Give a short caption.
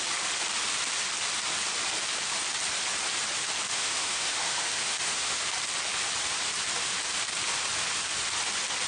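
Soft, steady rain: an even hiss of rainfall with faint scattered drop ticks, from a recorded rain ambience track.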